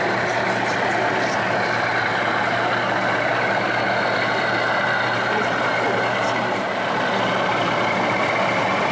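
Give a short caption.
A steady engine-like running sound with a constant low hum, level throughout, over a background of many voices.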